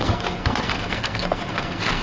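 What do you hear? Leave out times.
Molded pulp packing inserts and cardboard being handled in a box: a string of scraping, rustling and small knocks as the packing is pulled out.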